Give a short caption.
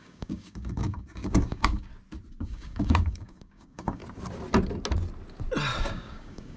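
Knocks and thumps of a small sailboat's cabin hatch being worked from inside.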